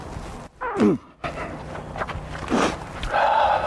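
A man clears his throat about a second in. Then a horse breathes out audibly near the end, a short blow followed by a longer breathy exhale, the release sigh of a horse settling after a chiropractic adjustment.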